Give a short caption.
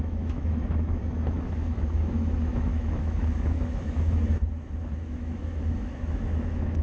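Wind rushing over the microphone of a camera carried on a racing bicycle at speed.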